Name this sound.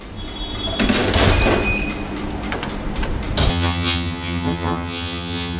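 autoclave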